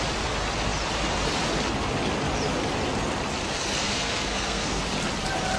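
A jet of garden water spraying, a steady even hiss.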